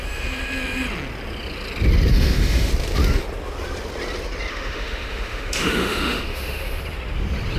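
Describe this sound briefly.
Traxxas X-Maxx electric RC truck on paddle tires driving through snow and throwing up spray, its motor whining up and down as it speeds up and slows.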